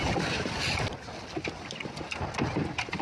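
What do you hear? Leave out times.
Fishing net being hauled by hand over the gunwale of a wooden outrigger boat: many short knocks and clicks against the wooden hull.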